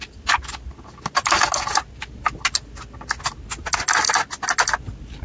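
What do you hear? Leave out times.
Mechanical keyboard fitted with PBT pudding keycaps being typed on: short key clicks in irregular bursts, some quick runs of many keystrokes, with brief pauses between.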